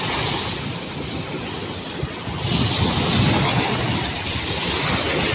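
Small waves breaking and washing up the shore, with wind buffeting the microphone. The surf hiss swells again about two and a half seconds in.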